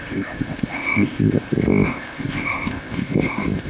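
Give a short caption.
Frogs croaking in a flooded rice paddy.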